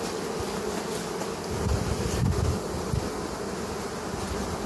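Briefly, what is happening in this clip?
Honeybee colony humming steadily from an open hive, with a few low bumps and rumbles and a couple of sharp clicks as frames are handled.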